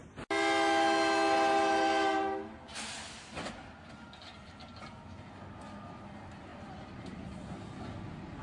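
Diesel locomotive's air horn sounding one loud, steady blast of about two seconds, starting about half a second in. A brief noisy burst follows, then the locomotive rumbles through the level crossing, growing louder toward the end.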